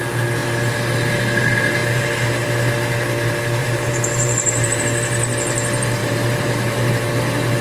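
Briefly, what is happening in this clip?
South Bend lathe running steadily while a drill bit mills a slot into an aluminum bar.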